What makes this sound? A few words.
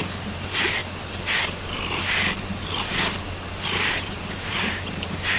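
cat grooming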